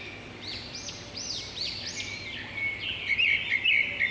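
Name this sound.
birds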